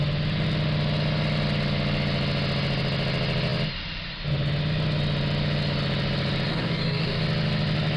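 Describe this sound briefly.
Logging truck's diesel engine running steadily under way, heard from inside the cab.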